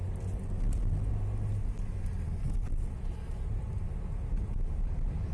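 Steady low rumble of a car driving along a highway, heard from inside the cabin: engine and road noise.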